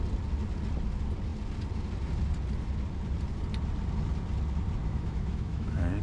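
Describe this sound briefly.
Steady low rumble inside a lorry cab as the truck drives slowly at about 50 km/h: diesel engine and tyre noise, with no change in pitch.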